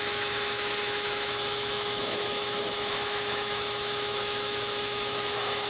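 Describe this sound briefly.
Shop vacuum running steadily, blowing air out through its hose to clear dust from a desktop PC case: an even rush of air with a steady motor whine over it, and small shifts in pitch now and then as the hose is moved.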